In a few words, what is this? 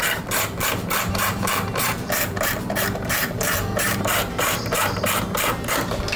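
ratchet wrench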